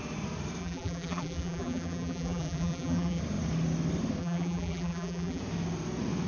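Steady outdoor background noise: a low hum under a high hiss, growing slightly louder toward the end, with one brief click about a second in.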